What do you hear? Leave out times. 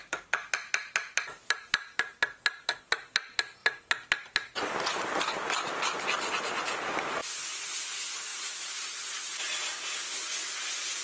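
Hand tools clicking and knocking on the cast-iron gearbox of an old metal lathe as it is taken apart.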